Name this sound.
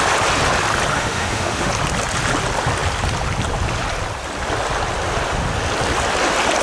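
ocean waves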